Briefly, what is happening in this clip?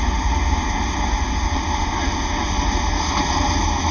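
Steady low rumble and faint hiss of quiet room tone, with no distinct sound event.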